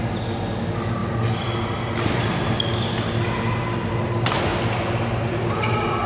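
Badminton rackets striking a shuttlecock during a rally, three sharp hits that ring briefly in the large hall, over a steady low hum.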